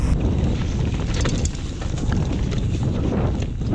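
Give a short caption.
Rose mountain bike riding fast down a dirt forest trail: tyres rumbling over the ground and wind rushing over the bike-mounted camera's microphone, with the bike rattling and clicking over the bumps throughout.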